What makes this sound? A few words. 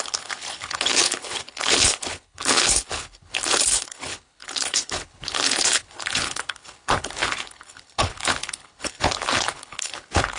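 slime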